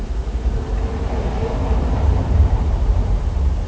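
Low, steady background rumble with a faint hiss: room tone, with no distinct event.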